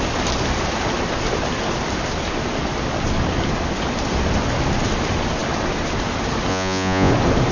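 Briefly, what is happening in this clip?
Steady rain.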